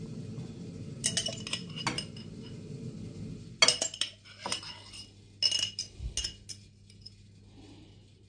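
Metal fork clinking against a glass jar of green olives as olives are fished out, then against the plate: several sharp clinks in short clusters.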